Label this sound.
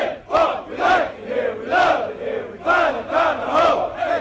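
crowd chant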